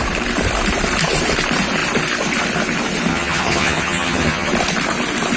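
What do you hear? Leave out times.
A jet of water arcing from an overhead pipe and splashing steadily into a fish tank's surface, aerating the water for the tilapia.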